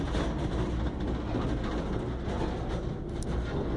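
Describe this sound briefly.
Chepe passenger train car running on the rails: a steady rumble with frequent rattling and clacking of the wheels and car fittings, heard from the vestibule by an open door.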